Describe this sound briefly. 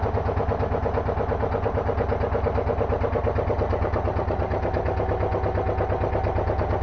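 Fishing boat's inboard engine running steadily with a fast, even chugging beat.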